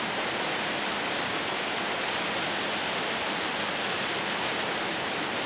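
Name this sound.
river rapids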